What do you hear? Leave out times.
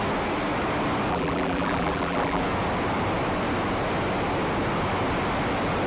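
Steady wind rush buffeting the camera microphone at road speed.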